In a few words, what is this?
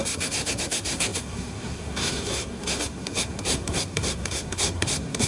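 charcoal drawing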